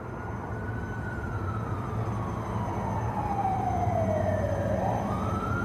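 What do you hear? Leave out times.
A wailing siren: each cycle rises quickly.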